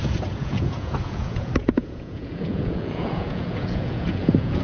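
Wind on the microphone and water noise around a boat, a steady low rumble, with a few sharp knocks about one and a half seconds in.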